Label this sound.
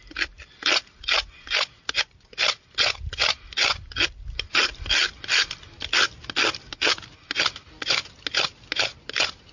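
knife scraping wood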